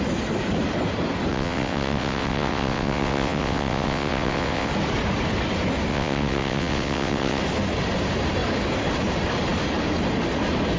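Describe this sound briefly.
Freight cars of a long mixed freight train rolling past close by: steel wheels running on the rails in a steady, unbroken noise.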